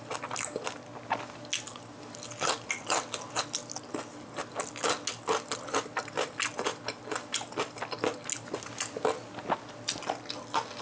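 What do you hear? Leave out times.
Close-miked biting and chewing of spicy-glazed Kyochon Red Combo fried chicken drumsticks: a dense, irregular run of crisp crunches and crackles from the coating, with softer chewing between bites.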